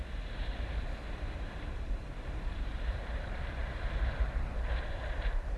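Wind buffeting a GoPro's microphone during a parasail flight: a steady rushing noise with an uneven low rumble.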